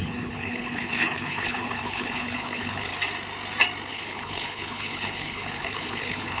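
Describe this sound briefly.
Komatsu PC78UU mini excavator's diesel engine running at a steady pitch while it digs.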